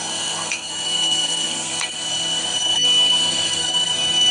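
A steady mechanical hum with a thin high whine, likely a kitchen fan or appliance. Over it come a few light clinks of a metal spoon against the steel pot and the plate as kuymak is spooned out. The hum cuts off suddenly near the end.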